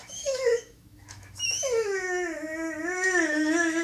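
Large dog whining at a paused TV show: a short falling whine about half a second in, then a long, drawn-out whine from just before two seconds in that drops in pitch and holds with a slight waver until the end. It is the dog complaining because his show has been paused.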